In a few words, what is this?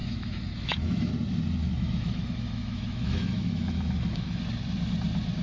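truck engine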